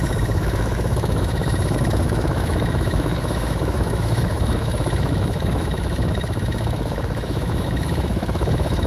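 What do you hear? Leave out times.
Mil Mi-17 helicopter running at full rotor speed on the ground, heavy rotor noise under a steady high turbine whine from its twin turboshaft engines.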